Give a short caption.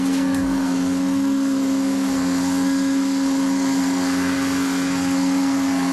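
Snowmobile engine held at a steady high pitch.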